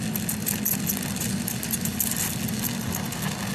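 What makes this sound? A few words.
engine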